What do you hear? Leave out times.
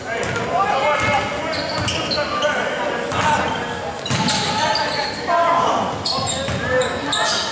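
Basketball being dribbled on a hardwood gym floor, short knocks amid continual indistinct talk and calls from spectators in the gym.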